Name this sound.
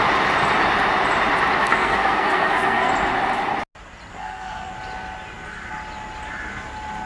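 train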